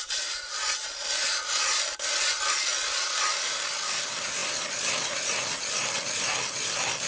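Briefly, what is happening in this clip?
Hand-cranked ice auger boring through lake ice.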